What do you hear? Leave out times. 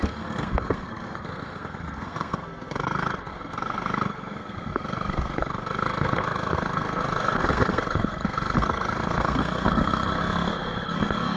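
Briggs & Stratton LO206 single-cylinder four-stroke kart engine running at racing speed, heard onboard, its pitch rising and falling as the kart speeds up and slows through the turns.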